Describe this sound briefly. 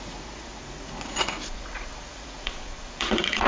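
Small metal clicks and clinks of watchmaking tools and watch parts handled on a bench: a few faint ticks.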